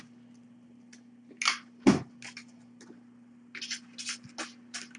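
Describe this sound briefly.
Scattered short scratching and rustling noises, a few with a soft thump, over a steady low electrical hum.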